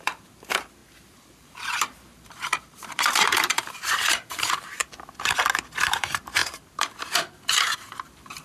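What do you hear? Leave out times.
Hard plastic slime container being pried open and handled.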